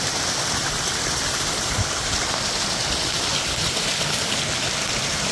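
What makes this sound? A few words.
waterfall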